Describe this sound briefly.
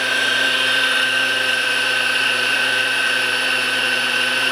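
Small bench-mounted belt sander running steadily, a motor hum with a steady whine, while the ends of a paintbrush's bristles, clamped between thin wooden guides, are sanded square against the belt.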